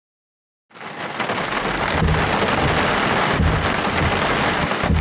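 Heavy rain hitting a moving car's windshield, coming in after about a second of silence, with a low thump about every second and a half from the windshield wipers sweeping.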